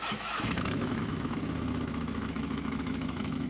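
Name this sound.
motorcycle engine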